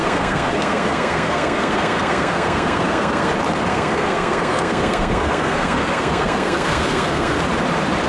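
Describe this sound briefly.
Steady rush of the Similkameen River's current flowing past the shore.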